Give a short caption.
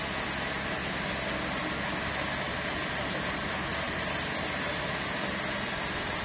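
Band sawmill running steadily while teak logs are sawn, a continuous mechanical noise with a steady high whine.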